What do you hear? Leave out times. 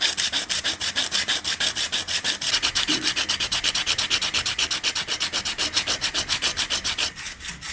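Sandpaper rubbed by hand back and forth over the steel parts of a butcher's hatchet, a fast run of rasping strokes.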